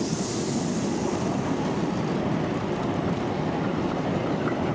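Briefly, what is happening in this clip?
Freight train of tank wagons rolling past close by behind a Colas Rail Class 70 diesel locomotive: a steady rumble of wheels with clickety-clack over the rail joints.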